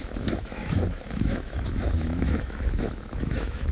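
Footsteps crunching on packed snow, with a brief low growl about two seconds in.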